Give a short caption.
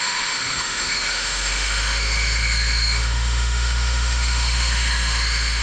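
A steel bolt spun in a drill and ground against a running grinding wheel, rounding its cut end into a replacement brake pushrod. The grinder's motor hum runs steadily throughout, and the harsh high grinding noise comes in four spells.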